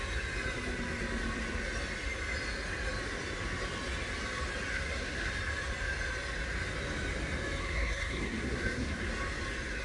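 Covered grain hopper wagons of a freight train rolling past at speed: a steady rolling noise with high, slightly wavering ringing tones from the wheels. The sound starts to fade near the end as the last wagon passes.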